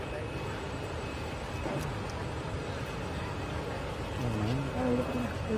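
A steady, even drone like a running engine, with a faint high whine held throughout.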